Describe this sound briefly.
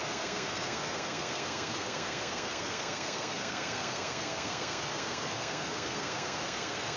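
Small waterfall and cascading mountain stream pouring over rocks.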